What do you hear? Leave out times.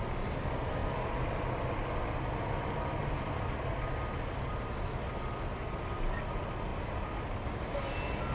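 Steady low rumble of idling diesel truck engines, with two reversing-alarm beepers sounding their regular beeps at different pitches.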